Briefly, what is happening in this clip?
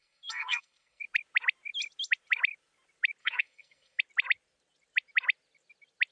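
Rain quail calling.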